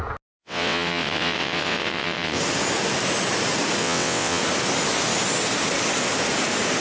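Steady, even rush of a river flowing, starting after a brief gap about half a second in.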